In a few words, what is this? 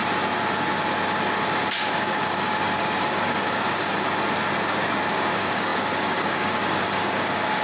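kitchen noise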